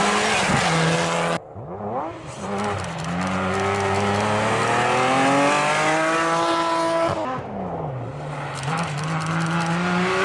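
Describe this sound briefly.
Rally cars at speed on a special stage, passing one after another, about five in turn. Their engines rise and fall in pitch as they rev up and change gear, and each pass breaks off abruptly into the next.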